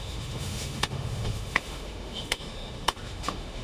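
Butcher's cleaver chopping goat meat on a wooden log chopping block: about six sharp chops at an uneven pace, roughly one every half to one second.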